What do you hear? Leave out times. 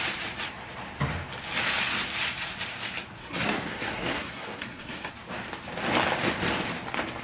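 Plastic bags and the plastic sheeting over a mattress crinkling and rustling as they are handled, in repeated bursts with short crackles.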